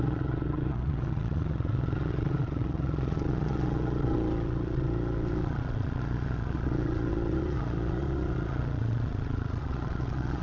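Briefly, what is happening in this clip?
KTM 500 dirt bike's single-cylinder four-stroke engine pulling along a rough trail.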